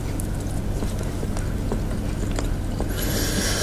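Chewing a mouthful of raw blue runner sashimi: faint, irregular small mouth clicks, with a brief hiss near the end.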